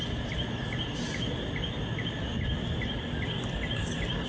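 An outdoor animal's short, high chirp, repeated evenly a little over twice a second, over a steady low rumble.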